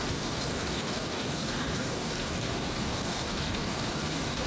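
Steady, even hiss of ocean surf washing below the cliff ledge.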